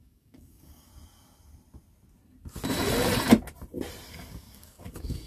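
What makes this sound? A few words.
cordless drill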